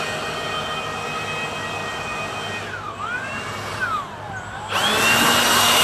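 Cordless electric leaf blower. Its motor whine dips in pitch and climbs back twice, then about four and a half seconds in it runs at full power with a loud rush of air over a steady high whine.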